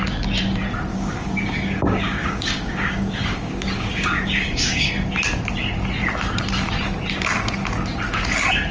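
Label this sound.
budgie chick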